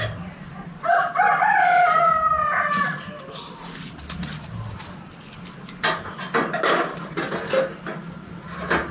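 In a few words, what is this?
rooster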